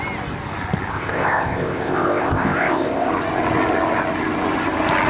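A steady low engine drone with a constant hum, getting somewhat louder near the end.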